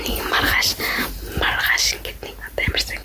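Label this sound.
whispering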